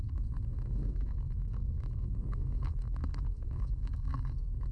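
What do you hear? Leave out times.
Road noise heard inside the cab of a Chevy Colorado ZR2 pickup driving on a gravel road: a steady, deep rumble from the tyres and running gear, with scattered small ticks and rattles.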